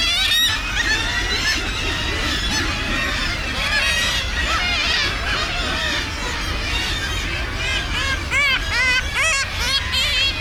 East Riding of Yorkshire, UK - Kittiwakes ... mostly ...
Kittiwakes ... mostly ... kittiwakes calling around their nesting ledges at RSPB Bempton Cliffs ... bird calls from ... guillemot ... razorbill ... gannets ... lavalier mics on a T bar fastened to a fishing net landing pole ... some wind blast and background noise ...